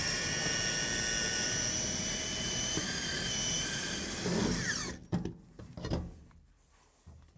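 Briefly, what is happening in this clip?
Cordless drill driving a sheet metal duct cutter through a galvanized steel duct, cutting a round hole: a steady, loud high screech of metal being cut.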